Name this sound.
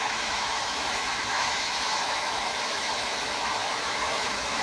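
fire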